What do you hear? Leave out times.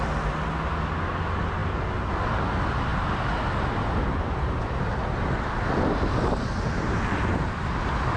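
Wind buffeting the microphone of a camera moving along a road, over steady road and traffic noise.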